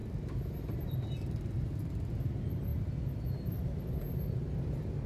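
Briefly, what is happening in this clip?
Steady low rumble of street noise, with a few faint clicks.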